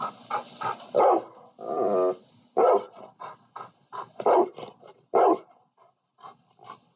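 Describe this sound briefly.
A dog barking over and over, short barks at an uneven pace with a brief pause before a last few.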